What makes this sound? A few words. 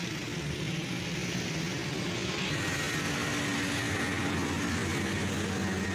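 truck engine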